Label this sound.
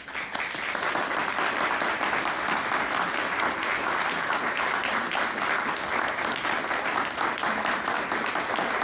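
applause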